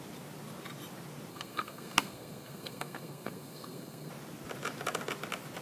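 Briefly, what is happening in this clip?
Small clicks and taps of a metal cover plate being fitted onto a mini PC's case and pressed down.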